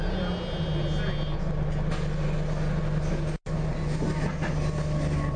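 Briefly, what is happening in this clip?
Scania OmniCity single-deck bus heard from inside the saloon: the engine runs at a steady low note.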